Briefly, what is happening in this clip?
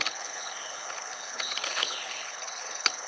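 Autumn insects, crickets or similar, singing in a steady high continuous trill.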